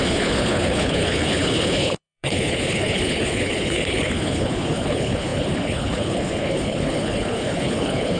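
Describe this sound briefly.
Mountain torrent rushing over boulders through a narrow rock gorge: a steady whitewater rush.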